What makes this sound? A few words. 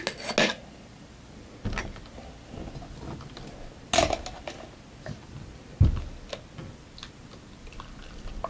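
cocktail shaker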